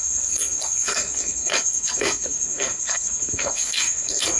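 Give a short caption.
Close-miked eating sounds: wet chewing, lip-smacking and sharp mouth clicks while a mouthful of paratha and chicken curry is chewed.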